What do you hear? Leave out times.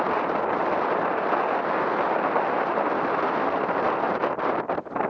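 Strong wind buffeting the camera microphone.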